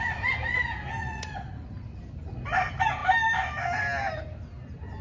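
Roosters crowing: one long crow at the start and another about two and a half seconds in.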